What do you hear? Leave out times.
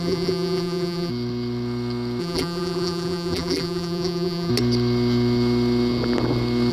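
Failing hard drive with a physically damaged disk assembly.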